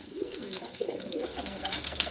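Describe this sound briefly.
Domestic pigeons cooing on and off, low wavering calls. Three short, loud rustling bursts break in.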